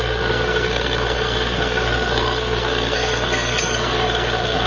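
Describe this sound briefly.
Truck-mounted borewell drilling rig running steadily.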